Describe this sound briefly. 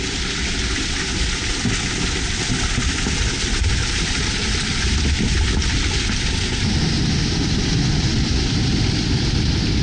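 Steady hissing rush of water spattering and falling behind a frozen waterfall's ice curtain, with a low rumble underneath, growing louder over the stretch.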